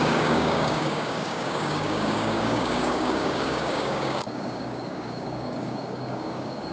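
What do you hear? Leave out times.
Road traffic: a passing motor vehicle's engine and tyre noise swells to a peak and eases off.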